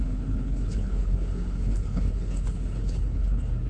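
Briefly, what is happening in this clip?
A person chewing a crispy fried chicken wing close to the microphone: scattered small crunches and mouth clicks over a steady low hum.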